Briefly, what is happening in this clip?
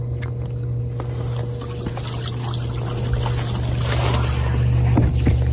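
Hot tub running.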